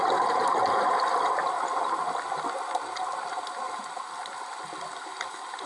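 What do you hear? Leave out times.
Underwater sound of divers on a reef.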